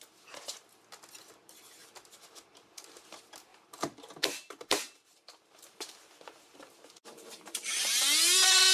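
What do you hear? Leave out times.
Scattered sharp knocks and clicks from trim carpentry with a nail gun.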